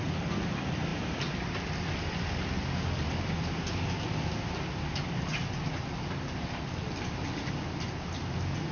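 A crab omelette deep-frying in a wok of hot oil: steady sizzling over a low roar from the stove's fire, with a metal ladle and tongs clicking and scraping against the wok now and then.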